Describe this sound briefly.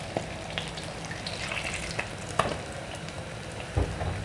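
Tilapia sizzling as it deep-fries in a wok of hot oil, fully cooked and crisp, with a few knocks of a wooden spatula against the pan as the pieces are lifted out.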